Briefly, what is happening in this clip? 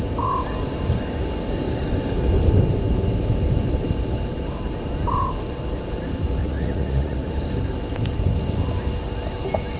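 Night bush ambience: insects trilling in a steady, fast-pulsing high chorus.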